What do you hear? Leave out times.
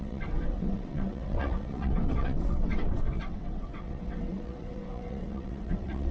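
Caterpillar excavator's diesel engine and hydraulics working under load, heard from inside the cab, with the bucket scraping and clattering through broken concrete rubble.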